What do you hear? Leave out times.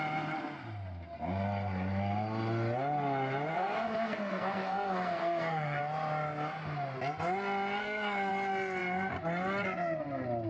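Maruti Gypsy 4x4's engine revving hard while driven across loose dirt, its pitch rising and falling again and again.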